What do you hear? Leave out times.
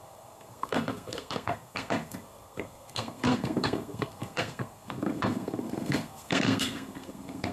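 Plastic K'nex pieces clicking into each other and knocking on a wooden tabletop as they are fitted and moved, in irregular clicks and taps.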